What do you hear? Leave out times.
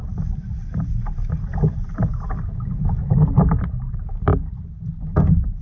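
Water lapping and slapping against a plastic fishing kayak's hull, with frequent small knocks, over a steady low rumble of wind on the microphone.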